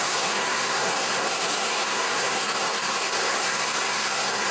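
Water pouring steadily over the curved concrete lip of a fountain weir into the shallow pool below: an even rushing noise.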